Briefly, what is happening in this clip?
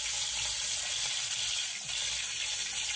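Beef steak sizzling in hot oil and butter in a frying pan.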